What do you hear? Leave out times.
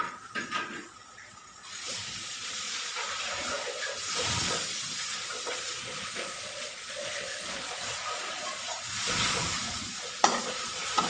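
Cooking in a kadai: scattered clinks and knocks of utensils against the pan.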